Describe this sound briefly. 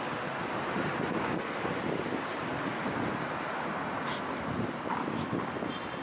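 Steady rush of city road traffic, with a few faint knocks scattered through it.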